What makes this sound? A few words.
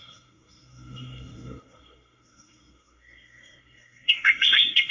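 bulbul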